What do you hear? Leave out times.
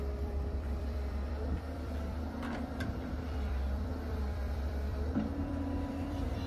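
Heavy diesel excavator engine running, its pitch rising and falling as the machine works under load.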